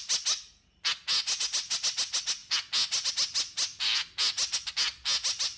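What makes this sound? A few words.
woodswallow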